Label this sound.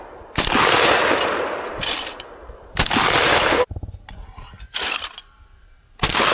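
shotgun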